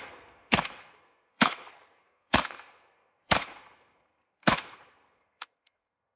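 JTS 12-gauge AK-pattern semi-auto shotgun fired six times in a row with a binary trigger, one shot on each pull and one on each release, a little under a second apart, each shot trailing off in a short echo. A few light clicks follow near the end.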